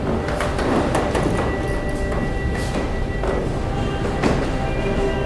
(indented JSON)
{
  "title": "Hof van Busleyden, Mechelen, België - Footsteps",
  "date": "2019-02-02 16:20:00",
  "description": "[Zoom H4n Pro] Creaking wooden ceiling/floor of the room above.",
  "latitude": "51.03",
  "longitude": "4.48",
  "altitude": "6",
  "timezone": "Europe/Brussels"
}